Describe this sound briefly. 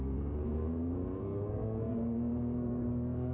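Triumph Daytona 675's inline three-cylinder engine, heard from on board the bike while it is ridden hard. The pitch climbs through each gear with quick drops at the upshifts and slower falls as it slows for corners, over and over.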